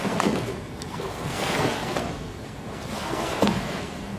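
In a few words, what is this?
waves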